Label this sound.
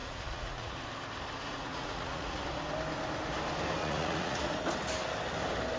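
truck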